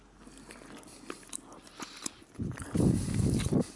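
Biting into a slice of bread thickly spread with tahini and chewing it: soft faint clicks at first, then about two and a half seconds in a louder, low, muffled stretch of chewing lasting about a second.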